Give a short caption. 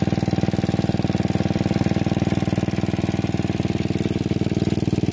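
A 1957 Beaver garden tractor's air-cooled single-cylinder Wisconsin engine idling steadily.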